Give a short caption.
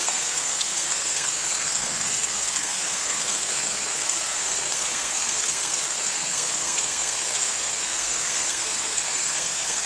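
Steady thunderstorm downpour: rain falling as an even hiss, with scattered ticks of drops striking nearby surfaces.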